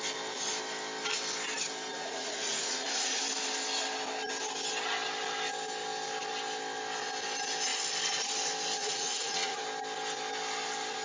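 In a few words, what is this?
electric blower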